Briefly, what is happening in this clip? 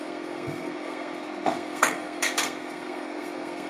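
A spoon knocking and scraping against an aluminium pressure cooker while thick curry is stirred and scooped out: scattered sharp clicks and clatters.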